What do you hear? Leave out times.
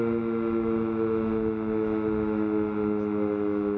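Sentry 10V outdoor warning siren sounding a loud, sustained chord of tones, its pitch slowly falling.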